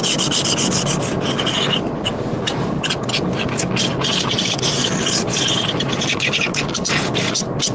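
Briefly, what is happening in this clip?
Black felt-tip marker drawn over corrugated cardboard in many short, scratchy strokes with brief pauses between them.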